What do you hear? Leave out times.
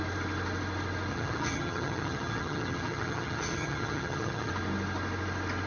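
Tractor engine running steadily at idle, a constant low drone, with a few sharp clicks and knocks scattered through it.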